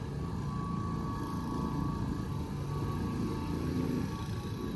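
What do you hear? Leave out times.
Orbital floor machine running on carpet: a steady motor hum over a low rumble, swelling a little as it is worked back and forth.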